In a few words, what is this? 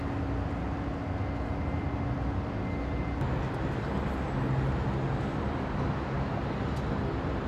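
traffic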